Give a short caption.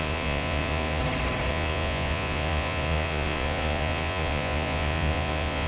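Concrete mixer truck's diesel engine idling steadily: a continuous low rumble with several constant humming tones over it.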